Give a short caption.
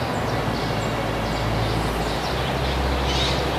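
Wind rushing through forest foliage, a steady hiss with uneven low rumbling gusts on the microphone.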